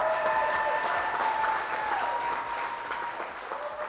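Crowd of guests applauding and cheering, with long whoops rising and falling over the clapping, slowly dying down toward the end.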